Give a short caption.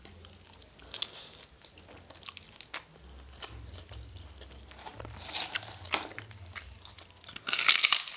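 Close-miked chewing and wet mouth sounds of someone eating spicy chicken and rice by hand.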